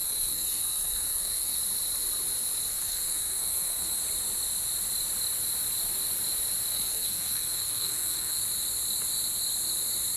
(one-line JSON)
{"title": "Shilin District, Taipei - Early in the morning", "date": "2012-06-23 05:40:00", "description": "Early in the morning, River bank, Sony PCM D50 + Soundman OKM II", "latitude": "25.12", "longitude": "121.57", "altitude": "165", "timezone": "Asia/Taipei"}